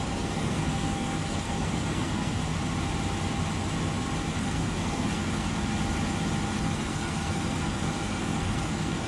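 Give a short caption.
John Deere 9520RX tractor running steadily while towing a loaded grain cart, with a heavy rumble of engine and running gear.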